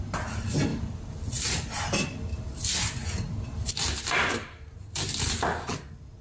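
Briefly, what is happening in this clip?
Kitchen knife chopping spring onion on a wooden cutting board.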